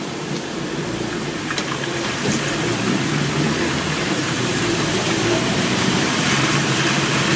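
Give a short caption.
Inside a car driving in heavy rain: a steady hiss of rain on the windshield and of tyres on the wet road, over a low engine hum.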